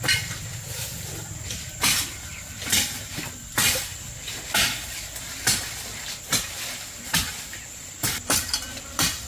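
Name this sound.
chopping tool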